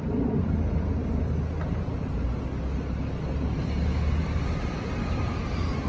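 A 209 series electric train standing at the platform, its onboard equipment giving off a steady low hum.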